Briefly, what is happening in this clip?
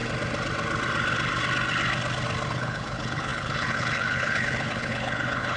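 Freight train with distributed-power (LOCOTROL) diesel locomotives passing: the diesel engines run steadily and the wagons roll over the rails, under a steady high-pitched whine.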